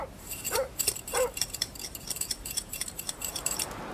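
Three short, high whines from an animal in the first second and a half, over faint, rapid high-pitched clicking that runs on almost to the end.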